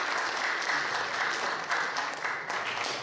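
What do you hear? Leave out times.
Congregation applauding.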